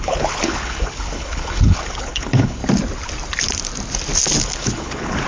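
Sit-on-top fishing kayak hull being hauled out of the shallows onto a pebble beach: irregular scraping, knocking and crunching on the stones, with a louder crunching scrape about four and a half seconds in.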